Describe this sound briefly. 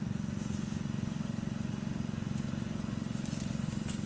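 A steady low hum, with a few sharp clicks and light scrapes of hands pressing dirt and sticks around a ground net bird trap.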